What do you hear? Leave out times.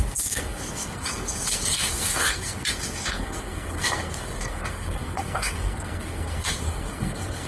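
Paper being handled and torn.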